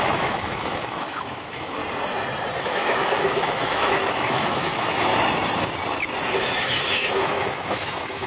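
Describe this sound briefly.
Electric train running on rails, with wheel squeal and clicks over rail joints.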